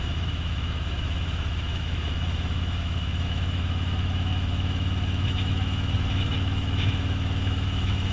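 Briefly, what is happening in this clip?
Motorcycle engine running steadily under way, with wind and road noise rushing over the bike.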